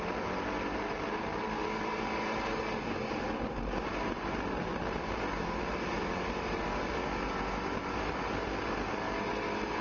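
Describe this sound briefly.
Dirt-track race car engine at racing speed, heard from inside the cockpit, its pitch rising and falling again and again as the driver accelerates and lifts, over a steady rush of noise.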